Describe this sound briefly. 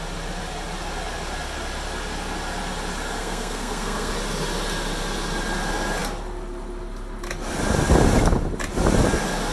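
International DT466 inline-six diesel idling steadily.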